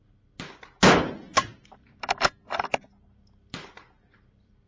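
A single .22 LR shot from a CZ 457 bolt-action rimfire rifle about a second in, followed by a run of short metallic clicks and clacks as the bolt is worked to eject and chamber, and one more clack a moment later.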